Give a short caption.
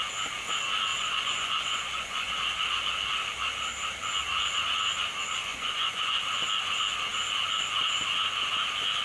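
A steady chorus of frogs calling, dense and continuous, with a higher, rapidly pulsed call that comes and goes in short runs.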